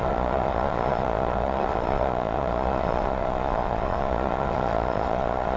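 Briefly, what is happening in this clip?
Ultralight aircraft's piston engine and propeller running steadily, heard from inside the cockpit along with wind noise, on the final approach to landing.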